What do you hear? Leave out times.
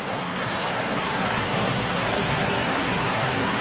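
Sea surf breaking and washing against a rocky shoreline.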